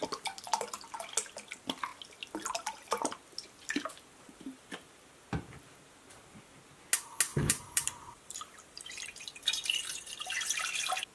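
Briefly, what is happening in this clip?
Vinegar poured from a bottle into a glass measuring cup, glugging and splashing, in two long pours.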